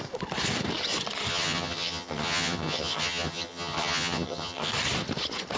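Snowshoes crunching step after step through fresh, unbroken snow in a steady walking rhythm of about one step a second.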